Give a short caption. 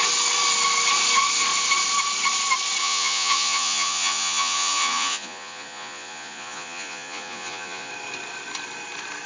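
A walk-behind drum floor sander sanding wooden deck boards.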